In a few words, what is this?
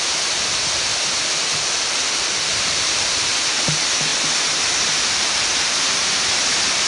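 waterfall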